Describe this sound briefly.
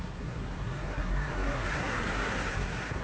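Automatic car wash heard from inside the car's cabin.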